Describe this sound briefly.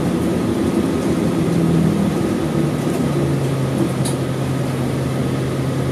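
Isuzu Erga city bus's V8 diesel engine running as the bus drives, heard from on board.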